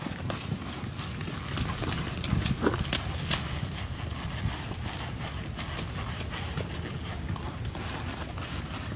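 Horse's hooves hitting dirt as it is ridden at a canter, a run of dull thuds and clicks over a low steady rumble.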